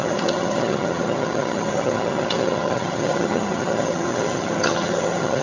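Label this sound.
drill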